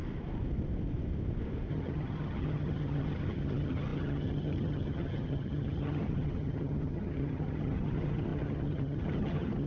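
Airflow buffeting the microphone of a camera carried on a paraglider in flight: a loud, steady, low rumble that swells and eases with the gusts.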